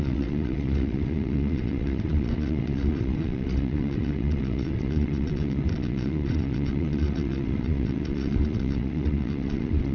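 Cabin noise of a Boeing 737-800 taxiing: a steady low rumble from its CFM56-7B engines at taxi power, with a faint steady high whine.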